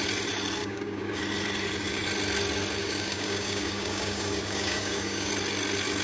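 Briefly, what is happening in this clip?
Roughing gouge cutting an oak blank spinning on a wood lathe: a steady rasping hiss of wood being roughed down to round, over the lathe motor's steady hum.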